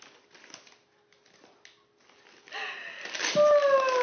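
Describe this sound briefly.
Package wrapping crinkling as it is unwrapped by hand. A few soft clicks come first.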